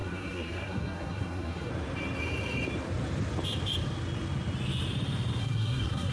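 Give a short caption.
Road traffic heard from inside a car's cabin: vehicle horns honking again and again in short toots, over the steady low rumble of the engine and road noise.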